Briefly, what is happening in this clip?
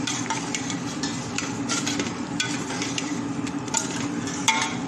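Metal spatula stirring black-eyed beans in a steel pot of frying vegetables, with frequent irregular scrapes and knocks against the pot over a steady sizzle. A constant low hum runs underneath.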